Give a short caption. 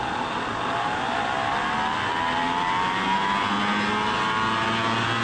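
Otari MX-80 24-track reel-to-reel tape recorder winding tape at high speed: a steady whir from the spinning reels and motors.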